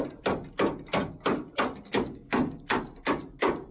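A small hammer strikes rusted sheet steel on a 1972 Chevy Nova's lower quarter panel about eleven times, roughly three blows a second. Each blow is a sharp knock with a short ring. The hammering is breaking the old patch metal off along its ground-down welds.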